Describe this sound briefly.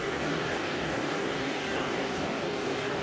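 Steady rushing airflow noise in a glider's cockpit during a low final approach and landing.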